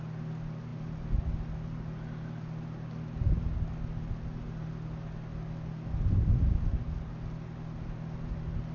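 Steady low hum and hiss from a running computer picked up by a desk microphone, with a few brief low bumps about one, three and six seconds in.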